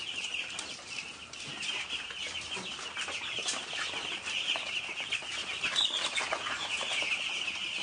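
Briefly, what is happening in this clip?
A flock of about three hundred ten-day-old chicks peeping continuously, many high calls overlapping in one dense chorus.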